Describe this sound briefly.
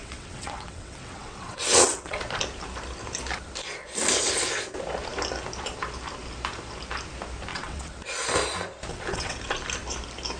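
Close-miked eating sounds: chewing saucy bibim noodles and chopsticks clicking in a glass bowl.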